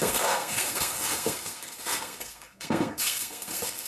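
Cardboard box flap being pulled back and torn open, with rustling as the packed clothes are handled. There are two short, loud rasps: one about half a second in and one about three seconds in.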